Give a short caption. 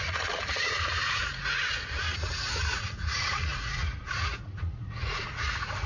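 Repeated, irregular bursts of scraping through loose grit, as from a model construction vehicle working the material, over a low steady hum.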